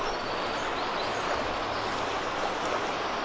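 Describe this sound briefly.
Fast-flowing river rushing over shallow riffles: a steady, even rush of water.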